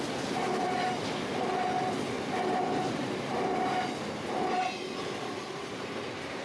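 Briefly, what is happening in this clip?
Freight train's container wagons rolling past on the rails.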